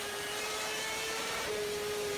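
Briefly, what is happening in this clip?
Motorcycle engine pulling under load on a Dynojet rolling-road dyno, exhausting through a carbon-fibre silencer.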